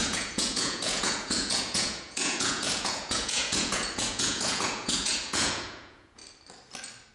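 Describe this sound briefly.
Clogging shoe taps striking a wooden floor in fast, continuous strings of beats, the scuff, pop, flap, step rhythm of repeated triple burtons.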